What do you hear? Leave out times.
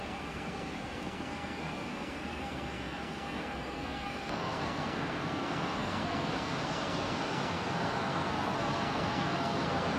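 Jet airliner engines running: a steady rumble with a thin whine.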